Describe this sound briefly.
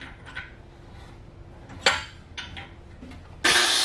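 A drill press boring into a curved steel piece.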